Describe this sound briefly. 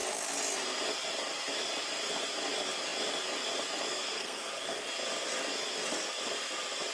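Handheld electric mixer running steadily, its beaters whipping cream cheese and egg batter in a glass bowl.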